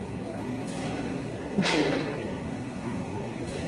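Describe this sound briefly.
CNC router running with a steady mechanical hum, broken by a few sharp knocks.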